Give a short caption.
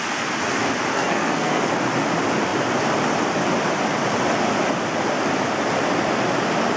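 Mountain stream rushing and splashing over boulders, a steady rush of white water.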